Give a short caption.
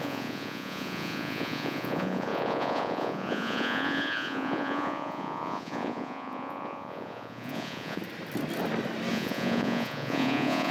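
Rally cars, among them a Citroën DS3, driven hard past the spectators one after another. The engines rev up and drop back through gear changes, so the pitch keeps rising and falling.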